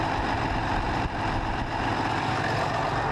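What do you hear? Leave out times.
Case 2090 tractor's six-cylinder diesel engine running steadily just after starting, now that air has been bled out of its newly replaced fuel filters.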